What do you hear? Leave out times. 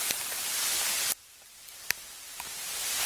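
Rain falling on leaves and the ground: a steady hiss with scattered ticks of drops. It cuts out abruptly a few times and swells back.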